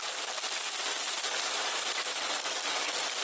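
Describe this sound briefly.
Corn and vegetables frying in a pot on a gas burner.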